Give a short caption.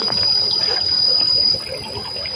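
Water trickling and spilling down the tiers of a stone garden fountain, a steady splashing, with insects keeping up a steady high-pitched whine over it.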